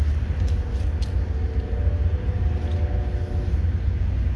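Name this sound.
locomotive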